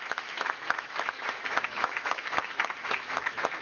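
Audience applauding: many people clapping, a dense patter of claps that begins to thin out near the end.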